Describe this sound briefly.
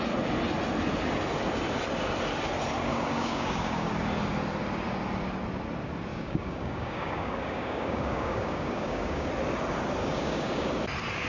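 Jet airliner engines running in heavy rain: a steady rushing noise mixed with the hiss of rain and water spray.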